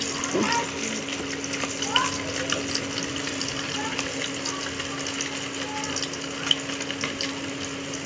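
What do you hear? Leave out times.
Food frying in hot oil, a steady crackling sizzle.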